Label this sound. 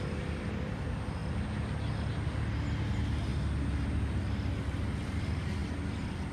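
traffic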